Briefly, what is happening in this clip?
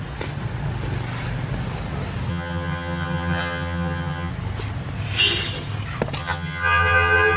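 Steady low rumble of road traffic.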